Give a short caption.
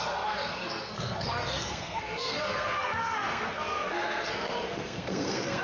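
Basketball being dribbled on a hardwood gym floor during live play, with players and spectators shouting, all echoing in the large hall.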